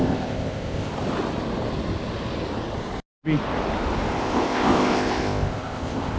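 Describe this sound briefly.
Small surf waves washing steadily onto a sandy beach, with wind rumbling on the microphone.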